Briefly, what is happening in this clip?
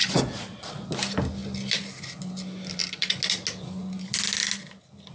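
Metal tool clicks and knocks while a piston with its rings is fitted into a cylinder of a Chevrolet Cruze engine block.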